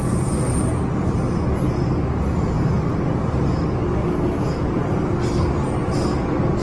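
MTR M-Train electric multiple unit running in a tunnel, heard from inside the carriage: a steady rumble of wheels, motors and car body. Light clicks and rattles come in over the rumble in the second half.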